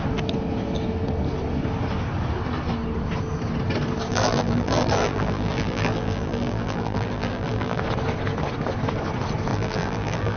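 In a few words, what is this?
zipper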